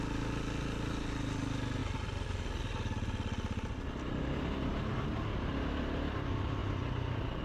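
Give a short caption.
KTM EXC enduro dirt bike engine, heard close from the rider's own bike, running in low gears on a rough trail, its pitch rising and falling as the throttle opens and closes.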